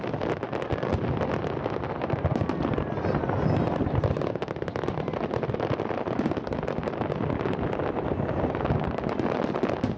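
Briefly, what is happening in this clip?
Aerial fireworks display: many shells bursting one after another, a continuous rapid popping and crackling with no pause.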